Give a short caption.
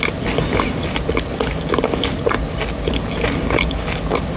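Close-miked chewing of a marshmallow, with a steady run of small, irregular sticky mouth clicks.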